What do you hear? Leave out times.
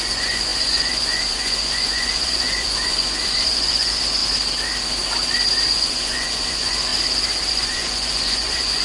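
Chorus of night insects: a steady high-pitched trill.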